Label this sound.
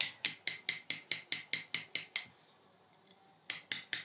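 mallet and chisel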